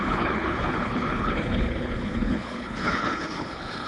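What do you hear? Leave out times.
San Diego Trolley light-rail train going past.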